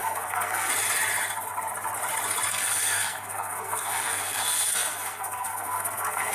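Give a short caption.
A wood lathe runs with a steady motor hum while a hand-held turning chisel scrapes against the spinning wooden spindle.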